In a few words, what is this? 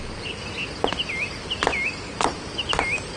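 footsteps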